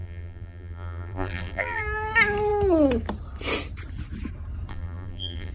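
British Shorthair cat meowing once, about one and a half seconds in: a drawn-out meow lasting about a second and a half that slides down in pitch at the end.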